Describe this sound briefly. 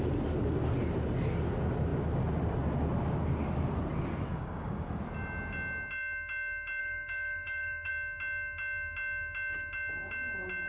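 Freight train rolling across a steel trestle bridge: a steady rumble and clatter of wheels on rail.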